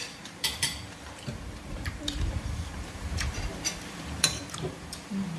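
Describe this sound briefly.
Metal spoons clinking and scraping against ceramic plates and bowls while people eat, with several sharp clinks scattered through.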